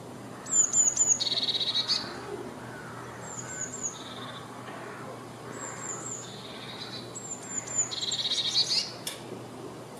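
Blue tit singing its repeated phrase, a few thin high notes followed by a lower trill, five times over, the first and fourth loudest.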